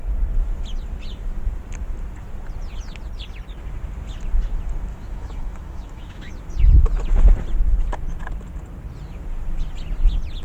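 Wild birds chirping with many short, high, falling calls over a steady low rumble, with a cluster of low knocks about six and a half seconds in.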